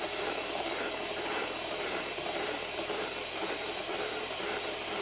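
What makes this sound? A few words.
electric beater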